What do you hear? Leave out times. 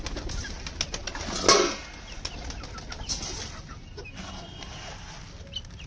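Flock of domestic pigeons flapping and scuffling as they crowd in on scattered grain.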